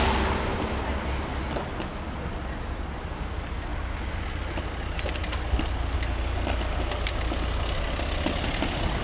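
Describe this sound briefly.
Street traffic.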